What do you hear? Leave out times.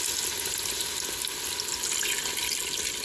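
White wine poured in a stream into a hot stainless steel stockpot of sautéed carrots and onions, splashing and sizzling as it hits the pan.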